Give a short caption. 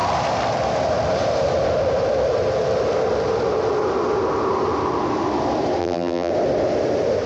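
Loud rushing, wind-like noise from the film's soundtrack.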